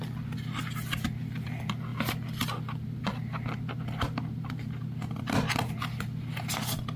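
Paperboard craft-kit pieces being handled and pressed together as tabs are poked into slots: light scraping and crinkling with a few sharp clicks, the loudest about five and a half seconds in, over a faint low hum.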